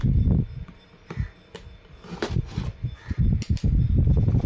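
Cardboard product box being handled and opened, with sharp clicks and scrapes over low, dull bumps of handling.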